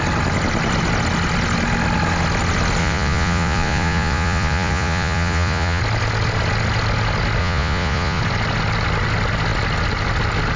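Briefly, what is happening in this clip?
Nano ultralight gyrocopter's engine running steadily in flight.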